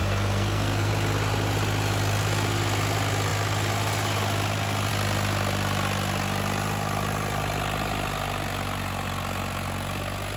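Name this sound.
tractor engine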